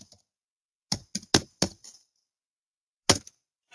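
Computer keyboard keystrokes: a quick run of four key clicks about a second in, then one more click near the end, with silence between.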